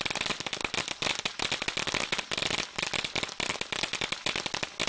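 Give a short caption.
Humdinger 200 g firework fountain crackling.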